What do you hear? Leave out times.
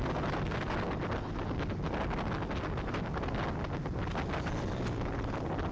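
Heavy wind buffeting on the microphone of a moving motorcycle, over the steady running of motorcycle engines at road speed.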